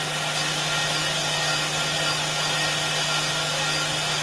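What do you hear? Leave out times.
CNC machining centre's spindle turning a quarter-inch bullnose end mill at about 9,200 rpm as it helically mills a hole in brass under coolant. A steady low hum with a continuous cutting hiss.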